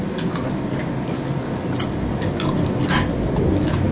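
A dog chewing a kettle-cooked potato chip: irregular sharp crunches, about half a dozen, over a soft low rumble.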